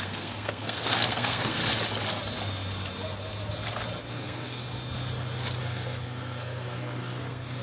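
Insects buzzing at a high pitch, stronger from about two and a half seconds in and broken by short regular gaps, over a steady low hum, with rustling through tall grass about a second in.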